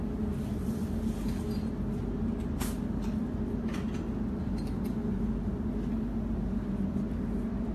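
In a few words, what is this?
spray gun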